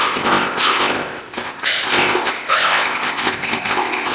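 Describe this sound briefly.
Hard plastic printer housing being pried and handled with a screwdriver as a side panel is worked free of its hooks: scraping, rubbing and clicking of plastic on plastic, in long stretches broken by a few short pauses.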